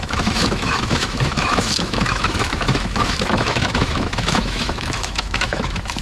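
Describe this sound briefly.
Wooden cable drum turning by hand on a drum stand's steel spindle as 6 mm five-core SWA cable pays off it, making a steady stream of irregular clicks, knocks and rattles.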